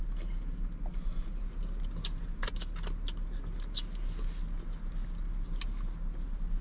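Eating mouth sounds from a man eating sticky sauced chicken wings: a handful of short, sharp wet smacks and clicks as he licks his fingers and chews. A steady low hum lies under them.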